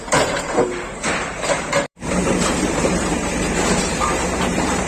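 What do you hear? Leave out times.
Backhoe loader's diesel engine running while its bucket breaks into a concrete-block wall.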